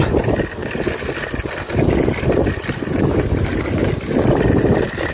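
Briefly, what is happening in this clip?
Wind rushing over the microphone and rumble from a bicycle rolling along a paved path, rising and falling in uneven gusts.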